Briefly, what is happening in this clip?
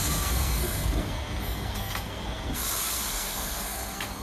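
ScotRail passenger train running past along the platform and pulling away, its low rumble fading.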